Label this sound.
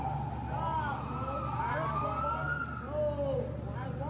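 siren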